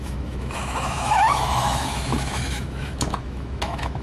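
A paper trimmer's blade carriage slid along its rail, slicing a journal page: a scraping run of about two seconds with a short rising squeak in the middle, then a few sharp clicks near the end.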